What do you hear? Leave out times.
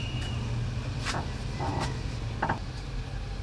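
Truck engine idling steadily with a low hum, heard from inside the cab with the driver's door open. A few light clicks and knocks occur over it.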